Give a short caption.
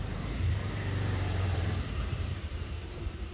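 A motor vehicle going by.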